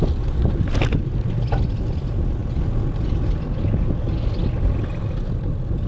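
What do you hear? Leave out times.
Steady wind rumble and tyre noise on a bicycle-mounted camera's microphone while riding.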